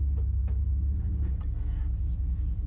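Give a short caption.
Chevrolet OBS truck's engine and exhaust running as a steady low rumble heard inside the cab while it is driven, with a few light clicks.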